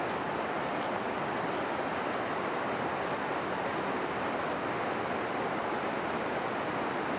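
Mountain river in flood, swollen and silty, rushing over boulders with a loud, steady roar of turbulent water.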